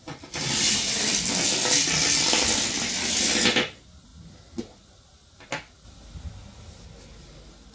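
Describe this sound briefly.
Long bare copper wire coil being handled and stretched out on a wooden table, its metal turns rattling against each other in two long loud stretches.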